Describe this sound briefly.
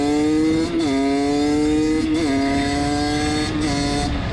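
Rieju MRT two-stroke dirt bike engine under full throttle, its note climbing in each gear and dropping sharply at four upshifts, pulling hard.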